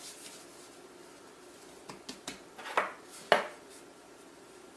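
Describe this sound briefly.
Hands gathering and pressing soft biscuit dough into a ball on a floured counter, soft rubbing and patting.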